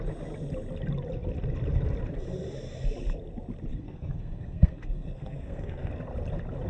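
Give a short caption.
Scuba breathing heard underwater through a camera housing.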